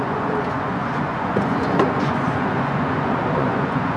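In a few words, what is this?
cookware handling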